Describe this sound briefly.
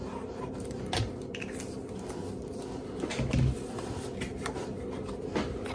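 Card and paper being handled on a desk: light rustling and ticks.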